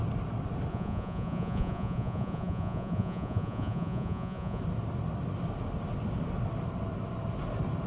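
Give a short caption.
Toronto subway train running along the track, heard from inside the lead car: a steady low rumble of wheels on rail.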